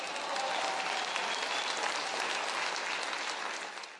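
Audience applause, a hall full of people clapping, building up over the first half second and then holding steady.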